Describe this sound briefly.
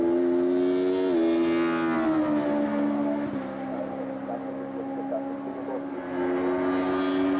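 Gerent Opel Kadett C hillclimb race car's engine, under 2000 cc.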